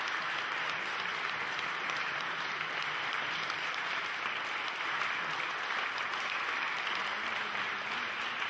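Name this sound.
applause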